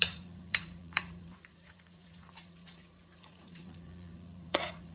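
Metal spoon stirring cooked rice into a thick casserole mix in a glass bowl, with sharp clicks of the spoon against the glass, three in the first second and a half and one more near the end.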